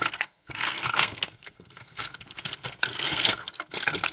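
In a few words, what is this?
toy train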